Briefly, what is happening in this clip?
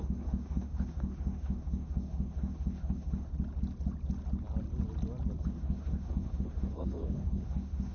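Motorboat engine running steadily, a low, even, fast-pulsing thud that does not change in speed.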